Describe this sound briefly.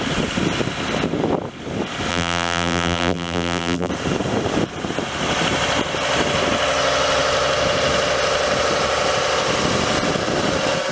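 Fiat DT 110-90 tractor's diesel engine running as the tractor drives up close.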